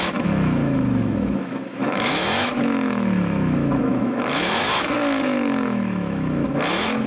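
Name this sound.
car engine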